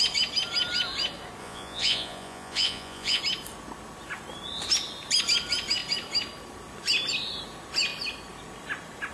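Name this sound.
songbirds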